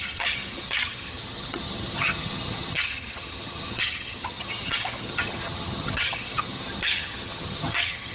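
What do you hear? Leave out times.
Two wooden bo staffs clacking against each other in a two-man staff drill.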